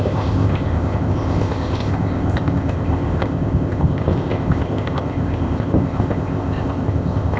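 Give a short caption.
Wind noise on the microphone of a camera aboard a small sailboat under way in light air, with water noise along the hull.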